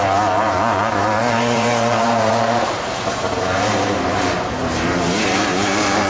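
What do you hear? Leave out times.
Outlaw dirt kart engine at racing speed.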